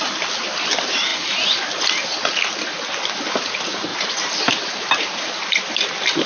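Pork slices sizzling on a grill, a steady hiss broken by many sharp crackles and clicks.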